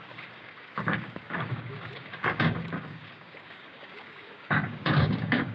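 River stones being handled and tossed into a dump truck's bed by hand, giving irregular knocks and thuds a few seconds apart over the steady rush of the river, with bits of men's voices.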